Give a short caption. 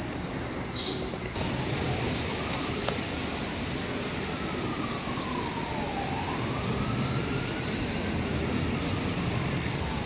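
A distant siren wailing in slow falls and rises, over a steady, rapid high-pitched chirping and a low rumble of the approaching subway train.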